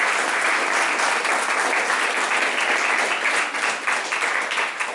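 Audience applauding: many hands clapping steadily, tapering off near the end.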